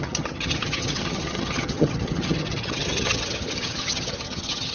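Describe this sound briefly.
400-grit wet sandpaper rubbed by hand over the primed surface of an alloy wheel: a continuous wet rubbing and scratching of irregular strokes.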